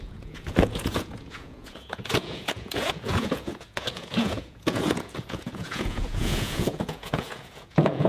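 A cardboard box being unpacked by hand: plastic packing straps pulled off and cardboard flaps pulled open, as a run of irregular scrapes, knocks and crackles. A denser crinkling of the plastic wrapping comes shortly before the end.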